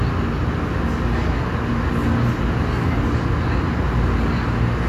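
Automatic car wash tunnel equipment running, heard from inside the car: a steady low machine hum under a constant rushing noise of water and air.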